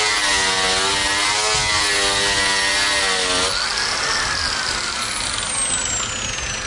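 Angle grinder grinding the old coating off a fibreglass boat hull, its pitch wavering as the disc is pressed against the surface. About three seconds in it is switched off, and its whine falls steadily in pitch as the disc spins down.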